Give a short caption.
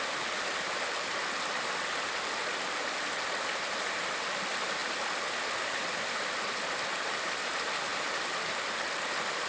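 Shallow stream water flowing and rippling over a low line of rocks: a steady, even wash of water noise.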